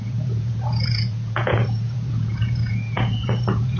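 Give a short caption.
Tabby cat purring steadily while suckling on a fleece shirt.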